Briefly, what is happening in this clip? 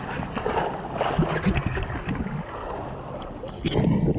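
Water sloshing and splashing around a camera held at the sea surface.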